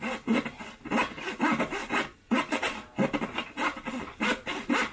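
A small hand saw cutting a thin wooden stick in short, uneven back-and-forth strokes, with brief pauses about two and a half seconds in.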